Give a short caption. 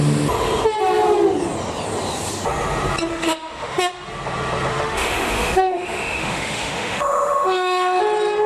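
Train horns sounding in quick succession.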